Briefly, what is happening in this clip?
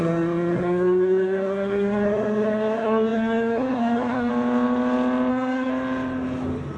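Ferrari 250 GT SWB Breadvan's 3-litre V12 accelerating hard, its note rising steadily in one long pull.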